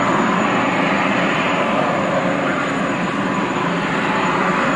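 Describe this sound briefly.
Boeing Jetfoil 929-115 hydrofoil ferry running foilborne at speed, its gas turbines and waterjets making a steady rushing jet noise with a thin high whine, swelling slightly as it passes.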